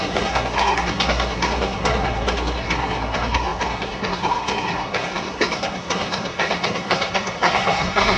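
Darjeeling Himalayan Railway B Class 0-4-0 saddle tank steam locomotive working a train, its exhaust beating in a rapid rhythm.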